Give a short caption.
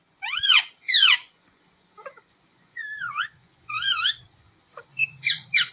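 A rose-ringed parakeet chirping in a series of short calls.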